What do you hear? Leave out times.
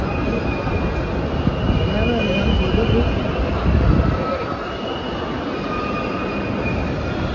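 Busy outdoor curbside noise: a steady rumble of traffic with high squealing tones that come and go, and voices in the background.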